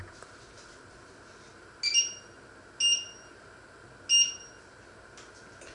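Touch controls of a glass-top electric hob beeping three times: short high beeps about a second apart as the control panel is pressed.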